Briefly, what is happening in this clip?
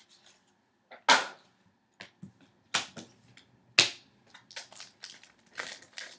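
Plastic packaging of trading cards crinkling and crackling as it is handled.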